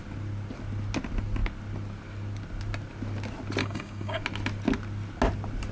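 Small plastic clicks and scrapes as a screwdriver prises at the plastic handle on top of a Hoover Aquamaster vacuum cleaner. Near the end come two sharp, loud snaps about half a second apart, the handle's clips letting go. A steady low hum runs underneath.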